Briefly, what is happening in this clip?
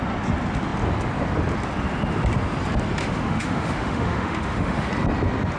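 Fireworks salute firing in quick succession: the booms of bursting shells merge into a continuous deep rumble, with occasional sharp cracks.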